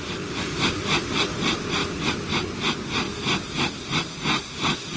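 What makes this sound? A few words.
machine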